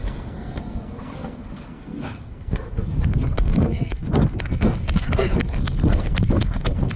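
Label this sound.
camera handling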